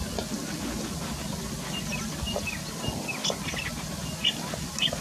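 Common babbler calling: a series of short, high whistled notes starting about one and a half seconds in and running to the end, over a steady low background rumble.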